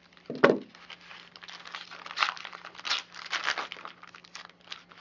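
Foil wrapper of a baseball card pack crinkling and rustling in a run of short crackles as it is cut with scissors and pulled open by hand, with one sharper, louder crackle about half a second in.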